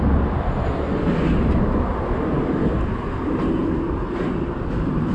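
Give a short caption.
Steady road traffic: cars and light trucks passing on a busy multi-lane road.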